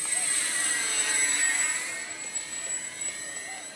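Electric RC motor glider's brushless outrunner motor (2212, 2200kv) and small propeller whining in a low fly-by, building to its loudest about one and a half seconds in and then fading as the plane pulls away.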